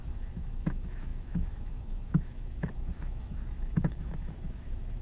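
A handful of light, irregular clicks from a computer mouse, over a steady low hum.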